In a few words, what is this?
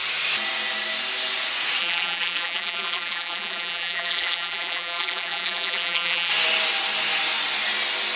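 angle grinder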